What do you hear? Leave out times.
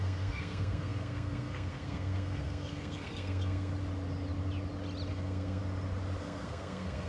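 Tractor engine running as a steady low drone while it ploughs the field.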